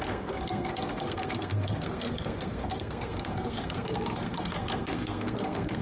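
Light, irregular metallic clicks and taps, several a second, as the compression tester's brass hose fitting and adapter are handled and turned at a glow-plug port of a Renault K9K diesel engine.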